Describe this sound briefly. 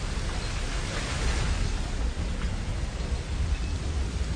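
Gas and oil gushing out of a blown-out oil well: a loud, steady rushing hiss over a deep rumble.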